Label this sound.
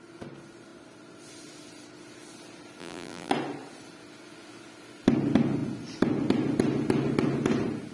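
rubber mallet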